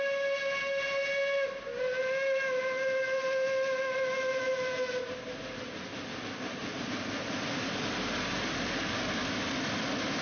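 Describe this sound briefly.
Heisler geared steam locomotive No. 6 sounds its steam whistle in two long blasts with a short break between them.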